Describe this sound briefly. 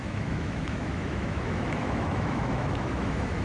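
Steady road traffic noise from a busy multi-lane highway.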